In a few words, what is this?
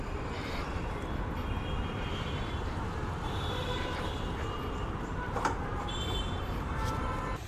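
traffic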